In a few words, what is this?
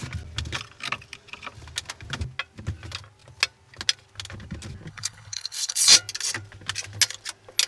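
power tools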